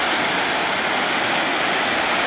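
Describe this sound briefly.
Steady rush of water from Dry Falls, a waterfall on the Cullasaja River.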